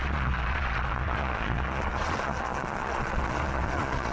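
Steady rushing wind noise on the microphone, with a fat-bike tyre rolling over crusted snow.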